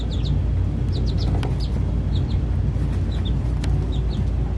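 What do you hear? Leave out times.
Baby chick peeping: short, high chirps scattered irregularly, some in quick pairs, over a faint steady low hum.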